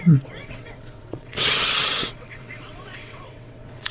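A man's stifled laughter close to the microphone: a brief chuckle rising in pitch, then a sharp breathy exhale through the nose about two seconds in.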